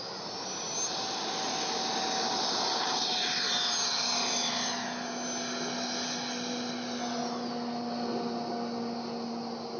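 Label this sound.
electric ducted fan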